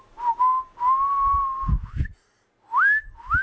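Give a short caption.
A person whistling a slow tune: held notes at one pitch.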